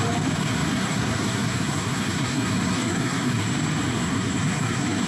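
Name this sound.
ambient noise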